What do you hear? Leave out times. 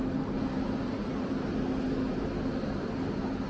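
Steady rumble and hum of a busy railway station hall, with a faint murmur of voices.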